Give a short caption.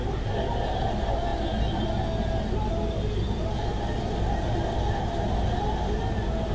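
Television playing in the background, faint muffled voices over a steady low hum.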